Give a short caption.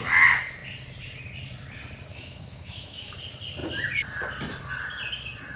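Steady high-pitched insect chorus.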